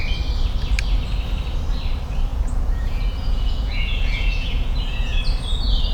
15:39 Berlin, Königsheide, Teich - pond ambience
Deutschland, 5 June 2021